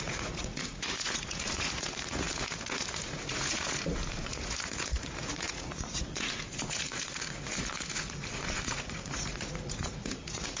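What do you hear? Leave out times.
Blocks and chunks of dyed gym chalk being crushed, a dense run of crunches and crackles.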